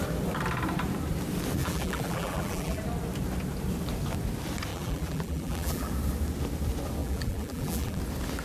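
Loud, steady low rumbling noise with a few faint clicks scattered through it. A voice starts near the end.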